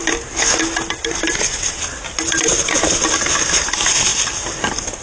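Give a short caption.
Gloved hand sweeping and scraping fresh snow off snowed-up rock to find hand and foot holds: a run of crunches, scrapes and short knocks, some louder than others.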